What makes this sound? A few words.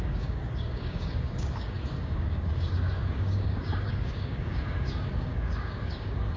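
bird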